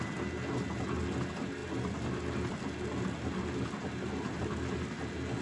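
Ilapak Carrera 500 horizontal flow-wrapping machine running steadily at 100 packs a minute: a continuous fast mechanical clatter over a low hum, with a faint steady high whine.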